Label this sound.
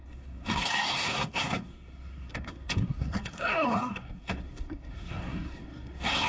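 jack stand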